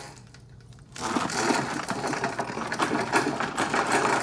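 A dense, rapid clattering rattle from the film's soundtrack, starting about a second in.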